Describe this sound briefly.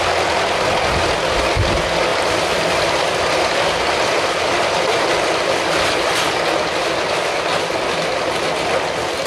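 Motorised Lego 60197 passenger train with a long string of wagons running on plastic track: a steady whirring rattle of motors and wheels.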